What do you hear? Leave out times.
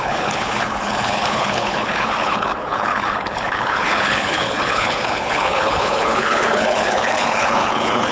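N gauge model tank locomotive running on its track: a steady motor whirr with fast clicking of the small wheels over rail joints as it hauls a coach.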